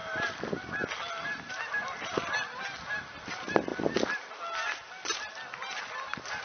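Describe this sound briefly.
A flock of geese honking continuously, many calls overlapping one another.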